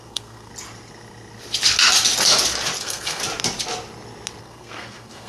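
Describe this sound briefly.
Siberian husky's claws scratching and clicking on a hardwood floor as it paws at a laser dot, in several short scrabbling bursts with a few single sharp taps.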